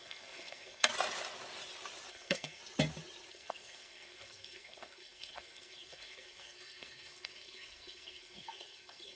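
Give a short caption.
A long-handled hoe scraping and knocking dry leaves and wood scraps into a woven bamboo basket.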